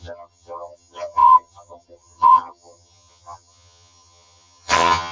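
Two short, loud, steady beeps about a second apart over faint talk, then near the end a single loud handgun shot with a short ringing tail.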